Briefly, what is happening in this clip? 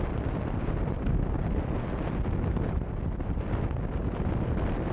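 Wind rushing and buffeting over the microphone of a camera on a moving motorcycle at road speed, a steady low rumble of wind, engine and tyres blended together.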